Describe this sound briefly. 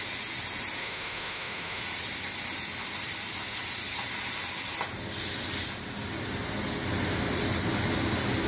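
Hypertherm Powermax 105 plasma torch on a Dynatorch XLE CNC table, cutting holes in steel plate: a steady, loud hiss from the arc.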